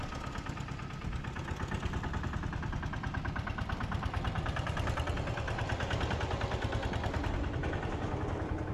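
Quadcopter drone's propellers buzzing steadily in flight.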